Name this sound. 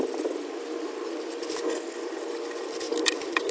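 marker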